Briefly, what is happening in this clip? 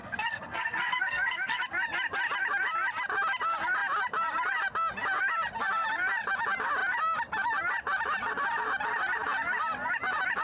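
Many lesser Canada geese honking and clucking over one another in a dense, unbroken chorus, mixed with a hunter blowing a short-reed goose call.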